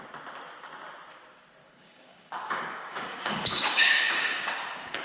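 Table tennis rally: the celluloid-type ball clicking off the rackets and bouncing on the table. It is quiet at first, then a quick run of sharp hits starts about halfway, the loudest a little past the middle.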